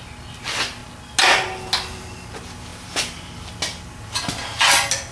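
Scattered light clicks and metal clinks of hand tools and small parts being handled during work on an engine's distributor drive. The sharpest comes about a second in and rings briefly, and a quick run of clicks comes near the end.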